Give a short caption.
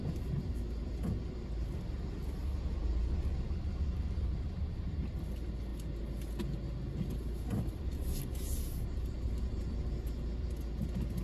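Car driving on the road: a steady low rumble of engine and tyres.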